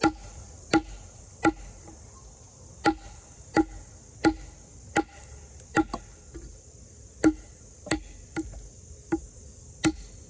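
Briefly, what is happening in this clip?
Extrema Ratio Tuscan fixed-blade knife, N690 steel, chopping into wood.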